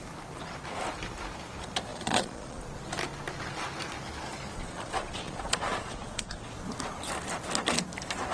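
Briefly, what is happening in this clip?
Dexter-Russell fillet knife scraping and crunching through a sheepshead's scales and along its backbone on a plastic cutting table, in short sharp strokes.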